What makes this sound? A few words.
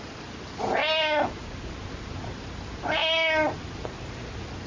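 cat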